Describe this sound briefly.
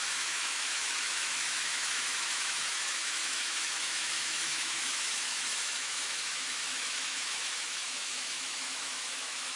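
N scale model train running on the layout track: a steady rushing hiss of wheels on rail, with a faint low motor hum that wavers in pitch.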